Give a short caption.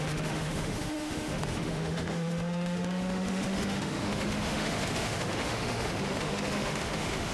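Formula Renault 2.0 car's four-cylinder engine heard from the cockpit at full racing load, with wind noise over the open cockpit.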